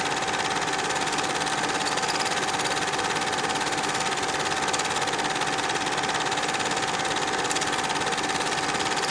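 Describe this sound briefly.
Super 8 film projector running: a steady mechanical whir with a constant whine.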